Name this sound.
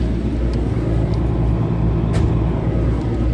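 truck engine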